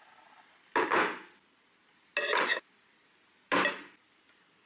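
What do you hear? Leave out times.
Utensils clinking against dishes: two knocks.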